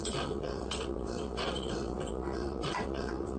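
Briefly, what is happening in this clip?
A spoon lightly clicking and tapping against dishes while sugar is spooned in: scattered soft clicks.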